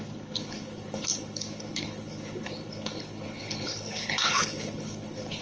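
Homemade Elmer's glue and borax slime being stretched and squished between the hands: faint sticky clicks and small wet pops, with a louder burst of squishing about four and a half seconds in.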